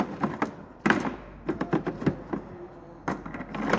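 Metal parts clinking and rattling as they are handled, in four quick bursts of sharp clicks, loudest about a second in and near the end.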